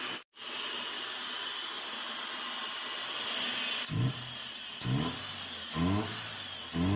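Suzuki Liana's four-cylinder engine running at idle, then blipped with short rises in revs about once a second from about four seconds in. The engine has overheated with a blown head gasket, and coolant is being pushed out of the radiator neck.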